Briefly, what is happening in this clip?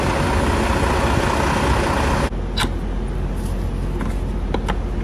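Steady diesel drone of an idling semi truck and its running trailer refrigeration unit.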